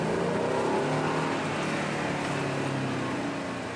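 Dodge pickup truck's engine heard from inside the cab, rising in pitch as it accelerates for about the first second, then settling and slowly dropping as the truck coasts on, with steady road noise underneath.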